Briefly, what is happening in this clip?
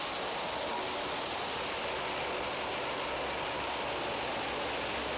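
Loud, steady mechanical din of a PET bottle recycling line running: belt conveyor and label-scraping machinery with their motors, an even noise with no distinct strokes.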